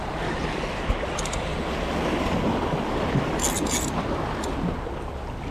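Waves washing against jetty rocks, with wind buffeting the microphone. A few short, high clicks sound about three and a half seconds in and again near the end.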